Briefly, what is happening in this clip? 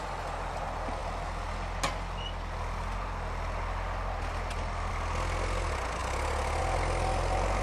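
New Holland T7060 tractor's six-cylinder diesel engine running steadily under load while pulling a reversible plough.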